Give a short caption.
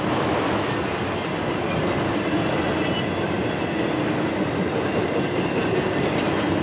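A train rolling past close by: its steel wheels run on the rails with a loud, steady rumble, and a few faint high wheel tones come through now and then.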